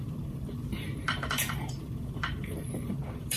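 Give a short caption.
Eating sounds of seafood picked apart by hand: scattered small clicks and smacks from mouth and shellfish.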